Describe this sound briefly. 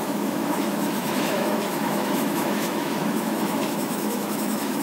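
Soft graphite sketch pencil scratching across drawing paper in a continuous run of short shading strokes.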